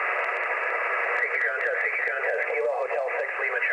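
Single-sideband voice reception on the 10-metre band from a Yaesu transceiver's speaker, thin and band-limited with a steady static hiss. From about one and a half seconds in, a distorted, hard-to-follow voice comes through the noise.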